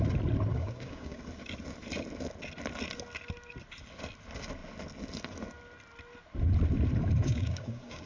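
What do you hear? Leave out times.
A scuba diver's regulator underwater.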